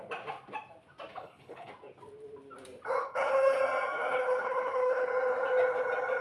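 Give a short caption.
Chickens clucking.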